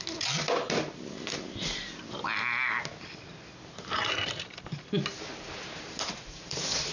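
Latex balloons being handled and blown: rubbery squeaks and rubbing with a few sharp clicks. About two and a half seconds in comes a short warbling squeal of air escaping through a stretched balloon neck.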